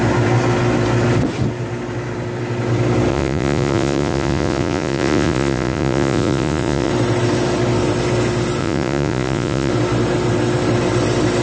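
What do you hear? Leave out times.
Lathe motor running steadily with a hum, while a hand-held turning tool cuts a spinning poured-resin blank, a scraping hiss that comes and goes.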